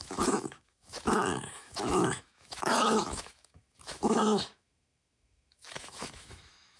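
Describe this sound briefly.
Small dog play-growling while it mouths a person's hand: about ten short growls one after another.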